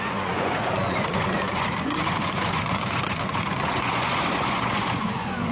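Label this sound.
tractor engine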